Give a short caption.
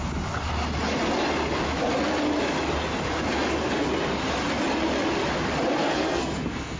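An X 72500 diesel railcar passing close by, its engine running and its wheels rumbling on the rails.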